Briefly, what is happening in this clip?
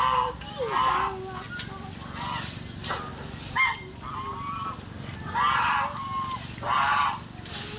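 Goose honking.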